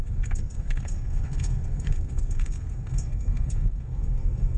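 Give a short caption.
Steady low road and engine rumble of a moving car, heard from inside the cabin.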